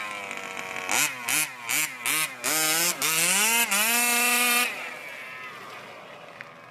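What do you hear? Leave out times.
The 26cc two-stroke petrol engine of an HPI Baja 5T RC car, revving up and down in quick bursts on the throttle while drifting.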